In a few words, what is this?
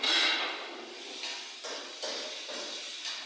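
frying pan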